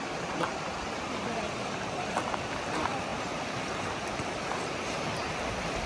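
Steady rush of flowing stream water, with a few faint short ticks over it in the first half.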